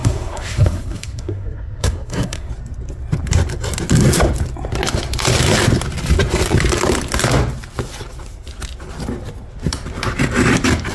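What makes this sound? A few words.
cardboard box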